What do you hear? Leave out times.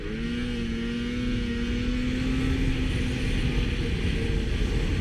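Arctic Cat snowmobile engine running under the rider as it crosses snow.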